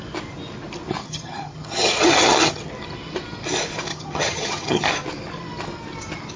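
A person slurping spicy ramen noodles: one long, loud slurp about two seconds in, then a few shorter slurps, with chewing in between.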